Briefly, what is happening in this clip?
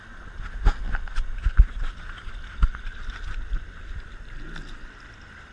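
Triton TR186 bass boat underway, with water rushing and slapping along the hull and a steady whine from its Mercury outboard, picked up through a GoPro's housing mounted low on the hull side.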